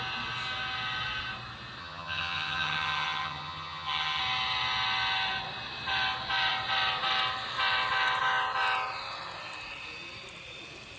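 Sound-equipped HO scale model of a CSX SD70MAC diesel locomotive blowing its chime horn through its onboard speaker: three long blasts, then a quick run of short toots, the last one sliding down in pitch as it cuts off. After that comes a fainter steady sound of the train rolling by.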